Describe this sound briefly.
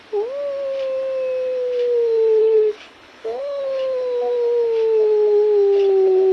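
An animal's long wailing cries, one after another.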